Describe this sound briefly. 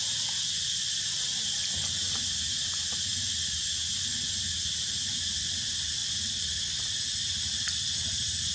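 Steady outdoor chorus of insects trilling, several high-pitched bands holding unchanged throughout, with a couple of faint clicks.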